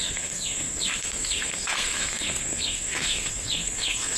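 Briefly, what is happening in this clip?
A young forest quail (puyuh hutan) calling.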